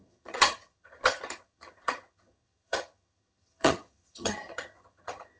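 Hard plastic Bio Bidet Elite attachment clacking and knocking against a porcelain toilet bowl as it is handled and set into position: about eight sharp, irregular knocks.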